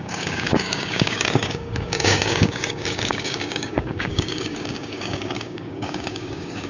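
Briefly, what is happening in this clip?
Electric arc welding on steel water pipe.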